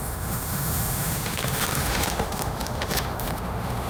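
Blue painter's masking tape being peeled off a car's window trim through still-tacky roll-on bedliner coating: a crackly tearing in short bursts through the middle, over a steady low hum.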